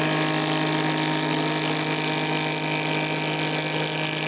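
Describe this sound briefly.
Table saw spinning a moulding head, running free with a steady hum.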